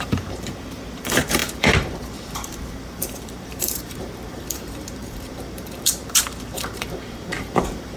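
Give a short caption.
Knife and hands working on a wooden cutting board: irregular clicks, taps and knocks as food is peeled and cut.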